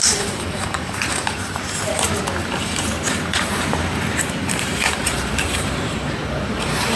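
Origami paper being folded and opened out by hand, with a few short, sharp crackles as it is creased and flexed; the loudest is just after the start.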